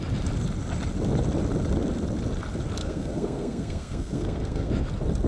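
Nukeproof Mega 275 enduro mountain bike descending a dirt forest trail at speed: wind rushing over the camera microphone, mixed with tyre noise on loose dirt and small clicks from the bike.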